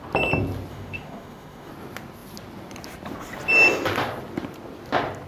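Multimeter continuity buzzer giving short high beeps, twice clearly (about half a second in and again near four seconds), as the probes touch terminals of a three-phase changeover switch; each beep signals that the terminals are connected through the switch. Handling noise as the clamp meter is set down on the bench.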